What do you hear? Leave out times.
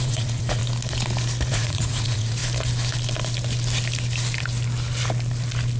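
Water-soaked gym chalk crumbled and squeezed by hand: irregular crunching and crackling.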